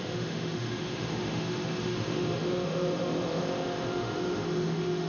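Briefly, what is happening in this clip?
CNC vertical machining center milling a metal mold core with a small end mill: a steady spindle whine over cutting noise, with a few held tones that shift slightly as the tool moves.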